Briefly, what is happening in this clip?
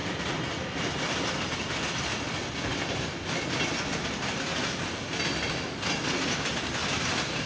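Passenger train rolling past at close range, its wheels clacking over the rail joints with a steady rumble.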